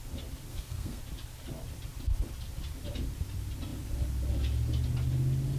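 Fountain pen nib scratching short, quick strokes on paper: a scatter of faint ticks and scratches. One dull low thump about two seconds in, and a low hum comes in over the last couple of seconds.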